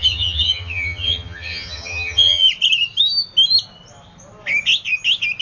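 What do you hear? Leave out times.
Oriental magpie-robin (kacer) singing loudly in bouts of rapid, varied whistles and chattering trills.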